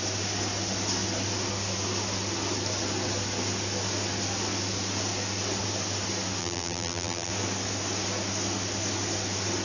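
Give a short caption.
Steady whirring of kitchen fan machinery with a constant low electrical hum underneath, unchanging throughout.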